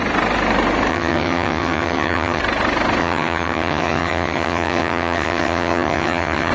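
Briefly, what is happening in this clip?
Helicopter descending and touching down, its rotor and turbine noise loud and steady, with a steady high whine above it.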